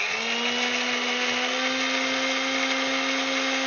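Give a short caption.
Electric mixer-grinder running while it grinds kalyana murungai (Indian coral tree) leaves and small onions into a paste without water.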